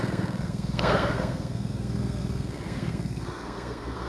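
Royal Enfield Himalayan's 411 cc single-cylinder engine idling with a low, even beat while the bike lies on its side after a fall; the beat fades out about three seconds in. A brief scuffing noise about half a second in.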